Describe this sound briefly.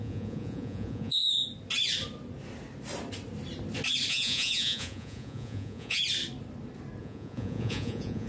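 Indian ringneck parakeet giving short, shrill squawks, some single and some in quick runs of several calls.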